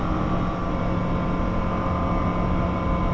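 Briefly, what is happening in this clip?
Bristell light aircraft's piston engine and propeller droning steadily in the cockpit during the climb after takeoff.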